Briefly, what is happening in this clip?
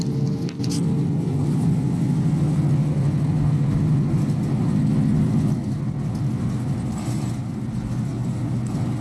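Hino Poncho small bus's diesel engine and drivetrain running at road speed, heard from inside the passenger cabin.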